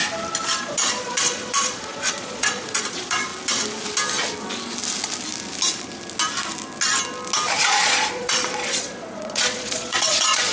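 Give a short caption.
Food sizzling on a steel teppanyaki griddle while metal spatulas scrape and clack against the plate in quick, repeated strokes, with a few short ringing metal scrapes.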